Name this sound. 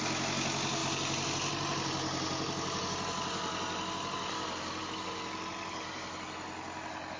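tractor engine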